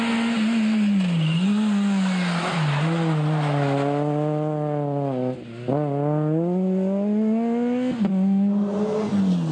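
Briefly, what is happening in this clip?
Rally car engines at full throttle, several cars in turn: the revs climb and drop again and again with gear changes and lifts off the throttle as each car comes past.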